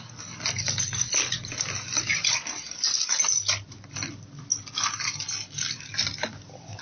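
Metal necklace chains clinking and jangling against each other and against a plate while being rinsed in water, in irregular small clicks that are busiest about two and a half to three and a half seconds in and thin out near the end.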